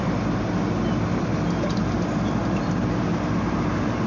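Steady background hum and low rumble, with a constant tone throughout and a few faint ticks.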